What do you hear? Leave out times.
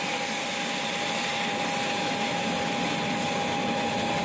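Jet aircraft noise from a parked Boeing 737: a loud, steady rushing hiss.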